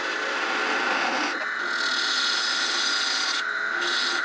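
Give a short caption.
A turning tool cutting a spinning piece of wood on a wood lathe, shaping the outside of a goblet's cup: a hiss of shavings that starts and stops as the tool is pressed in and lifted off, over the lathe's steady whine.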